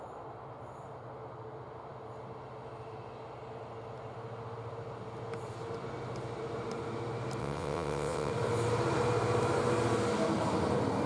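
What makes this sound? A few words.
freight train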